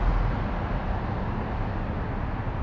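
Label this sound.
traffic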